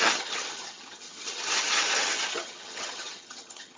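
Gift wrapping paper and packaging crinkling and rustling in several bursts as a present is unwrapped, dying away near the end.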